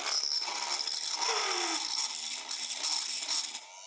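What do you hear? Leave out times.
Homemade drill built on a 775 high-torque DC motor boring into wood, with a rough grinding noise from the bit as the motor works under load.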